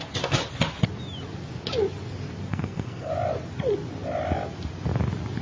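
Grey francolin hen on its nest making soft, low calls: two short falling notes and two brief purring churrs. A few faint clicks come in the first second.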